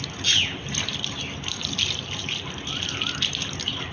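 Wet rubbing and splashing as a German Spitz's soaked coat is lathered and scrubbed by hand with a bar of soap, water dripping and sloshing, in short irregular strokes.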